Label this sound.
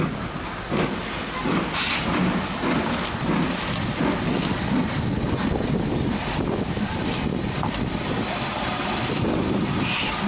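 steam locomotive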